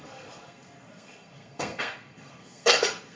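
Cooking pots clattering and a cupboard knocking as a pot is taken out: three sharp knocks in the second half, some with a brief metallic ring.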